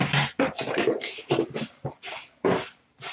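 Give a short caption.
Hands handling a cardboard card box and trading cards: a run of short taps, clicks and rustles.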